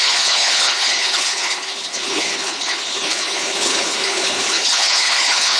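Pet food production line running, with dry kibble pellets pouring onto a heap: a steady noisy hiss with faint machine tones under it, easing off in the middle and swelling again near the end.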